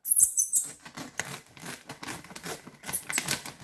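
A plastic pouch of dry cat food being cut open across the top with scissors, the plastic crinkling and crackling irregularly. It starts sharply about a third of half a second in.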